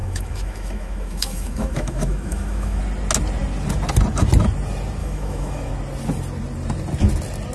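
Scattered clicks and knocks from hands working at a car's bare steering column and under-dash wiring, the loudest knock about halfway through, over a low steady hum.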